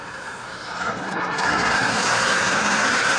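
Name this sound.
truck engine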